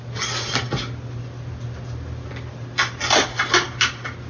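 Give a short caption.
Plastic shrink wrap being torn off a boxed Blu-ray collector's edition and crumpled in the hands, crinkling in two long spells.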